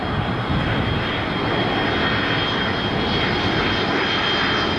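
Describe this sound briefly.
Twin-engine Boeing 767 jet airliner on final approach with gear down, its engine noise slowly growing louder as it nears.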